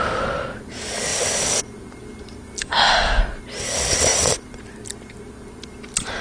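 A woman breathing hard in and out through her mouth, four hissing breaths in two pairs, from a mouth burning with very spicy fire noodles. A single sharp click about five and a half seconds in.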